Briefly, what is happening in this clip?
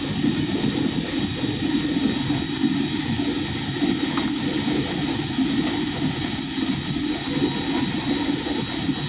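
Steady cabin noise of a passenger airliner in flight: a constant low rush of engines and airflow, with a faint steady high whine above it.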